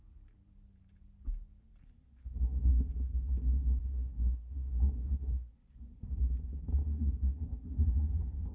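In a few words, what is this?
underwater rumble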